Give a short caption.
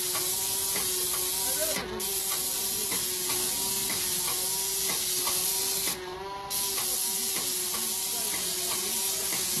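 VEZOS Runner Pro hydraulic airless sprayer in use: a loud, steady hiss from the spray gun tip, over the machine's steady hum and a fast mechanical rhythm. The hiss cuts out briefly a few times when the gun stops spraying.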